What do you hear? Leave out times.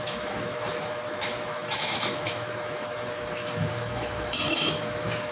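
A few faint crackling clicks as food is handled and peeled at the table.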